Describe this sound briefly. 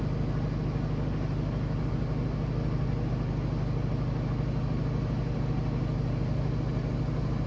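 Narrowboat's diesel engine running steadily at cruising speed, a low even hum with a regular low throb.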